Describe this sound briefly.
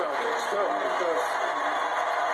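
Steady arena crowd noise from a basketball broadcast, heard through a TV speaker.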